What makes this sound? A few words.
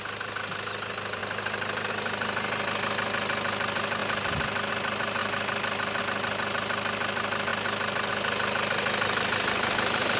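diesel engine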